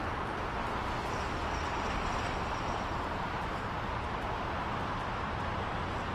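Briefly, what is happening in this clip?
Steady driving noise of a vehicle on the road: a low engine hum under an even rush of road noise.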